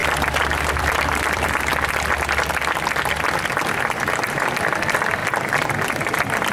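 Audience applauding, many people clapping steadily, with a low hum underneath that stops about halfway through.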